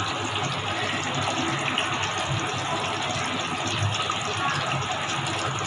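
Beef pieces simmering in a pot in their own released juices and mustard oil over medium heat, a steady bubbling sizzle as the meat braises (the kashano stage).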